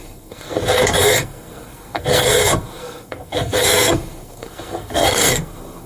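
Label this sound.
hand file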